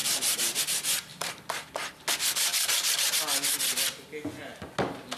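Sandpaper rubbed by hand along the edge of a wood panel, smoothing freshly trimmed edge banding: quick back-and-forth scratching strokes, about ten a second, in three bursts with short pauses between. A single sharp knock about four and a half seconds in.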